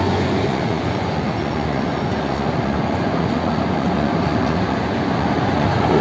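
Steady rushing ambient noise, even throughout, with no distinct events.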